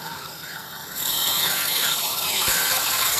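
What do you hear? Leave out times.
Horizontal sawmill band saw running, its blade cutting lengthwise through a log.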